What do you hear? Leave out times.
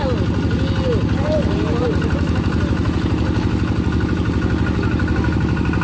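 A small engine running steadily with an even, rapid pulse.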